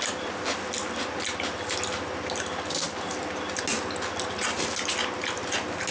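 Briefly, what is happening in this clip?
Close-up eating sounds of two people eating instant noodles: wet chewing and mouth sounds, with frequent sharp clicks and light scrapes of a fork and spoon against steel plates.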